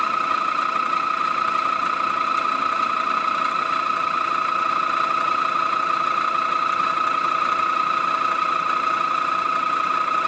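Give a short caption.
Face mill on a rectangular milling machine cutting a metal base frame: a loud, steady high-pitched whine with a few fainter overtones over a hiss of cutting noise.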